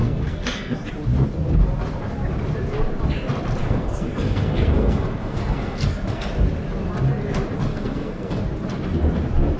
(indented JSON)
{
  "title": "from balcony, second floor, National Theater Maribor - after a show",
  "date": "2015-04-10 21:44:00",
  "description": "people leaving old hall, wooden floor, chairs, slapping doors",
  "latitude": "46.56",
  "longitude": "15.64",
  "altitude": "280",
  "timezone": "Europe/Ljubljana"
}